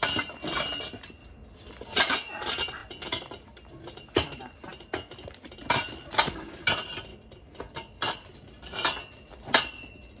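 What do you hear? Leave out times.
Steel pipes and pipe clamps of a homemade bead breaker clinking and clanking against each other as they are handled. There are many sharp metal strikes in irregular clusters, each with a short high ring.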